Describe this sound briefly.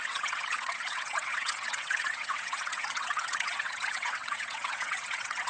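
Gentle stream flowing and trickling steadily, made of many small bubbling splashes.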